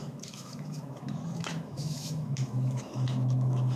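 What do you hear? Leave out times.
A clear plastic clamshell blister pack being cut and pried open with a folding knife: crackling of stiff plastic with several sharp clicks.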